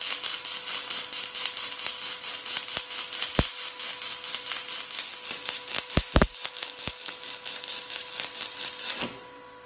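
A 7018 stick electrode welding in pulse mode on an HTP Inverarc 200 TLP inverter at about 125 amps. The arc's steady crackling hiss swells and dips evenly about five times a second, with a few sharp pops around the middle, and stops abruptly near the end when the arc is broken.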